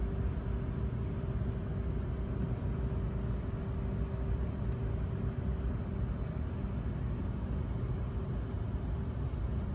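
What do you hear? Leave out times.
Steady drone of a jet airliner's engines and rushing air heard inside the passenger cabin in flight, with a steady hum running through it.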